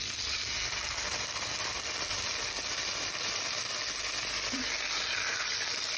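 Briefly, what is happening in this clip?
Marinated pork shoulder pieces laid into hot oil in a frying pan.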